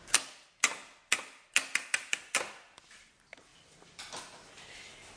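A stand mixer's wire whisk beater tapped against the rim of the mixing bowl about eight times in quick succession over the first three seconds, sharp knocks that shake the creamed butter and yolk off the wires, followed by softer handling noise.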